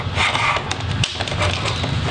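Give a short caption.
Plastic display bezel of an MSI GE72VR laptop being pried off by hand: continuous crackling and clicking as the bezel's plastic catches let go and its adhesive tape strip pulls away from the screen, with rubbing and handling noise against the table.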